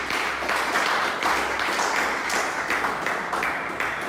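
Applause from a roomful of people, breaking out suddenly and easing slightly near the end.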